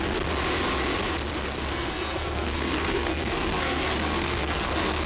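Loud, steady rush of wind and road noise on the exterior-mounted onboard camera of a Class 1 off-road race car at racing speed over desert terrain, with a low rumble underneath; the engine itself is barely heard through it.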